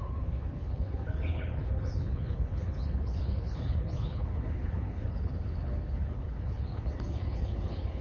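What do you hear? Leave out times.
Outdoor ambience of a steady low rumble with small birds chirping: short high chirps come scattered through it, thickest in a few clusters.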